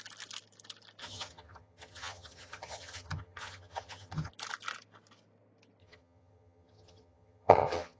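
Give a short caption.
Trading card packs and cards being handled: crinkling wrappers and rapid clicking of cards in irregular clusters, with a few louder knocks.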